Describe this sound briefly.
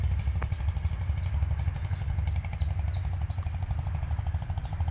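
Outdoor ambience: a steady low rumble like a distant engine.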